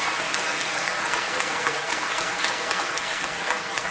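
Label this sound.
applause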